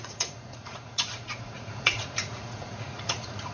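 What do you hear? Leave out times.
Close-miked chewing of crunchy food.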